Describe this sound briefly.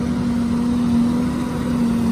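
Self-propelled forage harvesters at work chopping hay and blowing it into a silage trailer: a loud, steady machine drone with a strong hum.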